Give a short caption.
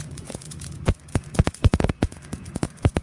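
Cumin seeds popping and crackling on a hot, dry tawa as they roast.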